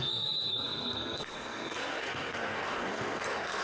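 Referee's whistle blown once and held for about a second, ending a volleyball rally, followed by crowd applause.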